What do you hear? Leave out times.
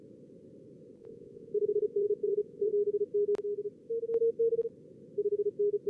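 Fast Morse code (CW) in tones around 400–500 Hz, from a contest-practice simulator working a pileup of simulated callers and the operator's own sent exchanges.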